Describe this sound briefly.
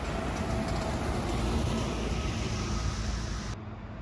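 Road traffic on a wet city street.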